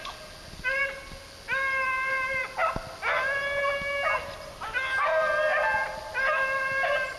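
Beagles baying on a rabbit's trail: a string of about seven long, drawn-out bawls, some of them overlapping from more than one hound. This is the sound of the pack in full cry, running the rabbit.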